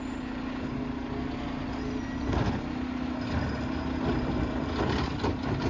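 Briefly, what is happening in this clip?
Mack LR garbage truck running while its McNeilus ZR automated side arm grabs a wheeled cart, lifts it and tips it into the hopper.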